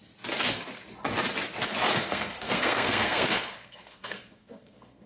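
Packaging rustling and crinkling as it is handled, for about three seconds, followed by a few faint taps.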